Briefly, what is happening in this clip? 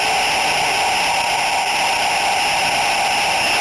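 Model train running along the track, heard from a camera riding on it: a loud, steady mechanical whirring and rattle from the drive and the wheels on the rails.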